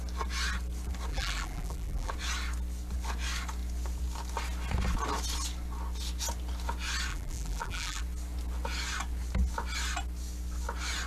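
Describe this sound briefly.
Kitchen knife slicing ham into thin strips on a plastic cutting board.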